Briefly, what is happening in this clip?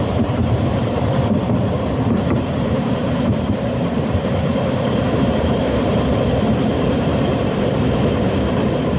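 Narrow-gauge steam train running, heard from on board: a steady rumble with wheels clicking over rail joints.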